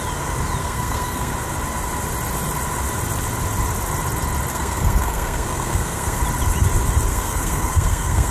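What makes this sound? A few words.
rattle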